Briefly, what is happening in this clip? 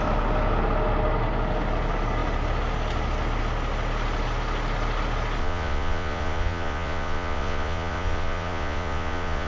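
Heavy rotator tow truck's diesel engine running steadily.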